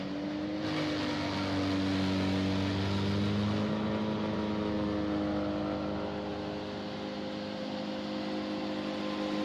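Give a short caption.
Bandit wood chipper running at working speed while branches are fed in and chipped. Its engine note sags under the load of chipping.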